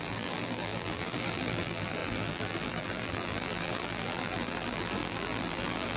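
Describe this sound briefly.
Fast, swollen muddy river pouring over a low weir and through rapids: a loud, steady rush of water.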